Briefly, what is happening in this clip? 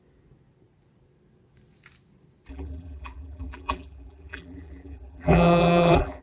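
Computer keyboard keys pressed one at a time: a few scattered soft clicks.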